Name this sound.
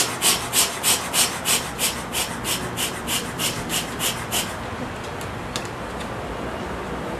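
bee smoker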